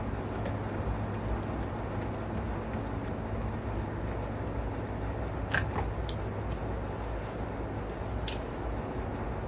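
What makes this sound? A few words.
screwdriver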